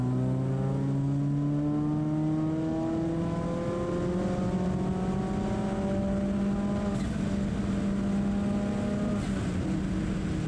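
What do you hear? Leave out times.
Ford Fiesta ST's big-turbo engine under hard acceleration, heard from inside the cabin.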